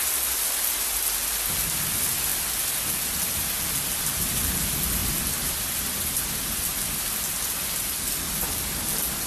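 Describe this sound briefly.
Steady rain falling on wet ground, with thunder overhead.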